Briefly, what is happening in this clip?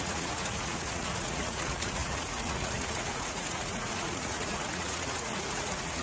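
Steady, even rain falling, a constant hiss.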